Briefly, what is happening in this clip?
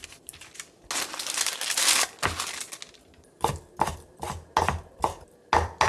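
Chef's knife mincing peeled shrimp on a wooden cutting board.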